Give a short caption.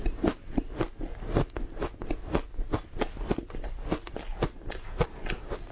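Close crunching and chewing of frozen shaved ice: a rapid, continuous run of crisp crunches.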